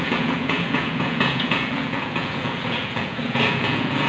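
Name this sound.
machine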